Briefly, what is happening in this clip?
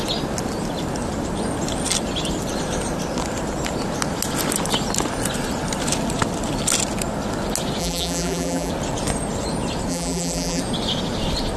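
Squirrel gnawing and cracking nuts: scattered small clicks.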